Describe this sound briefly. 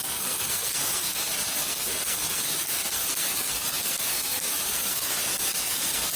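Steady rain falling on a pond and the surrounding leaves, with a few sharper drops standing out now and then.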